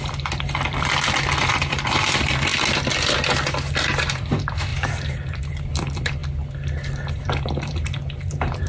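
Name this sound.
plastic bag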